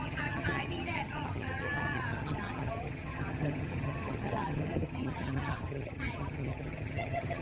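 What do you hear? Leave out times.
People talking over the steady low drone of a canal boat's engine.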